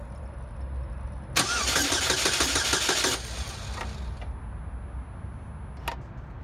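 Starter cranking the 2006 Chevy Cobalt's 2.2 L Ecotec engine for about two seconds, a loud rapid whirring. The injectors are pulled out of the intake and facing up, so the engine does not fire. A click comes at the start and another about five and a half seconds in, with a faint high whine between them.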